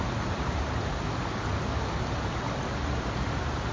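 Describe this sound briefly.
Heavy torrential rain falling steadily: an even, unbroken hiss of a downpour.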